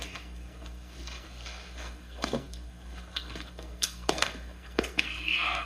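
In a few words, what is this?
lobster shell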